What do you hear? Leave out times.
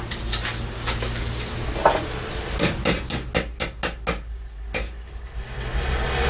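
Steel parts and hand tools clinking and clattering on a steel workbench and bench vise, with irregular knocks and a quick run of small hammer strikes.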